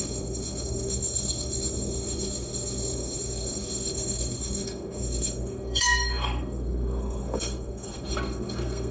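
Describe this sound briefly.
A toothbrush scrubbing a diamond ring with toothpaste in quick, rasping strokes.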